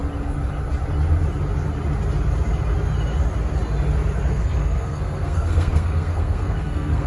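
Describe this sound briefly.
City bus cabin noise: the engine and drivetrain run with a low rumble as the bus pulls away and drives on.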